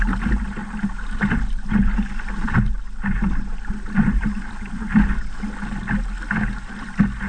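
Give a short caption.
Small Sabot sailing dinghy driving through choppy water: waves slapping and splashing against the hull, with wind buffeting the microphone in an uneven, surging rumble.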